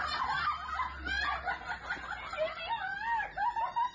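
Several people laughing and squealing in high, excited voices.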